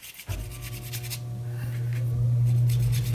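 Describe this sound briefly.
Fingers rubbing wet acrylic ink into a collaged paper journal page, a run of quick rubbing strokes, blending the paint.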